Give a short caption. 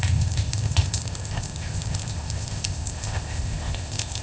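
Paper scraps and a small journal being handled: scattered sharp little clicks, taps and crinkles over a steady low hum.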